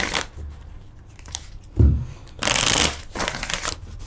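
A deck of cards shuffled by hand, in short papery bursts, with a thump about two seconds in and the loudest stretch of shuffling just before three seconds.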